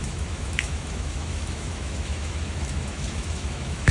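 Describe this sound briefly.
Heavy rain falling steadily on the street and nearby surfaces.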